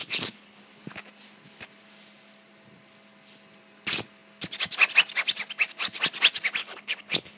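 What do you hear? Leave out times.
Quick bursts of scratching and rubbing on bedding as a hand and a cat play on a duvet, coming in clusters with pauses.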